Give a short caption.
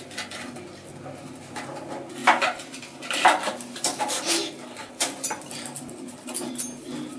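Irregular sharp clicks and knocks of ceramic tiles and tiling tools being handled while setting wall tiles, over a steady low hum.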